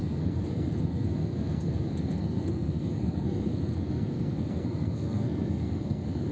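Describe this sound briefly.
Steady cabin noise of a jet airliner on final approach, heard from a seat over the wing: the even noise of the engines and the airflow, with a faint steady hum, unchanging throughout.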